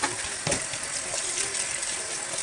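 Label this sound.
cooking pot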